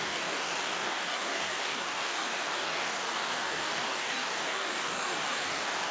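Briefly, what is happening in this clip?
Waterfall cascading down a rock face.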